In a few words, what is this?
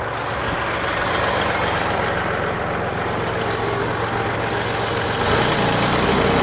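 tractor engine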